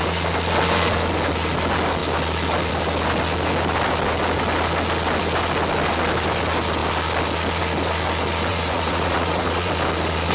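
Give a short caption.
Long-tail river boat's engine running steadily at speed, a constant low drone, with water and wind rushing past the hull.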